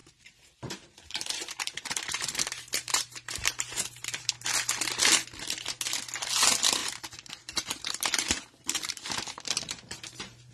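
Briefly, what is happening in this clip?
Wrapper of a 2022 Mosaic Football trading-card hanger pack crinkling and tearing as it is opened and handled.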